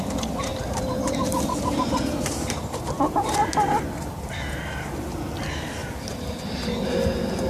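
Domestic hens clucking: a run of quick, even clucks near the start, then a few louder pitched calls about three and a half seconds in.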